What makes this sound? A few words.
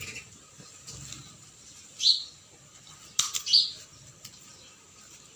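sparrow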